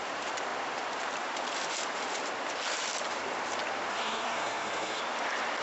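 Steady outdoor hiss with scattered light rustling, and one louder rustle about two and a half seconds in: a cat pawing at a woven rush mat (goza) and the dry straw under it.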